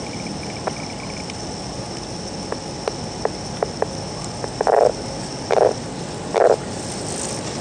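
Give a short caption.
Northern leopard frogs calling: a few sharp clicks.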